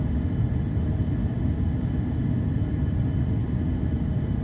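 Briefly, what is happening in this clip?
Cabin noise of an Airbus A350-900 climbing after takeoff, its Rolls-Royce Trent XWB engines and the airflow making a steady, deep rumble with faint even tones above it.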